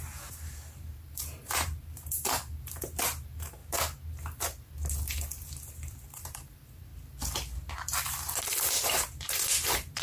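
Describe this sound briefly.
Hands squeezing and kneading a thick, glossy slime with small beads mixed in.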